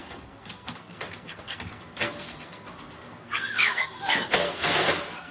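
An American bully dog whining in high, falling squeals about three and a half seconds in, after a run of light clicks and knocks from the wire dog crates. A louder stretch of rustling noise follows near the end.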